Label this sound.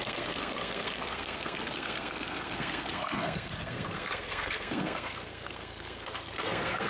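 sizzling pot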